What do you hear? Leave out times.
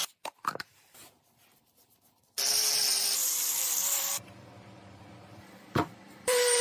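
Electric random orbital sander running against an alloy motorcycle engine side cover in several separate bursts of steady motor whine.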